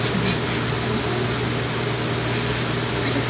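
Steady room noise: an even hiss over a low hum, with a short laugh at the start.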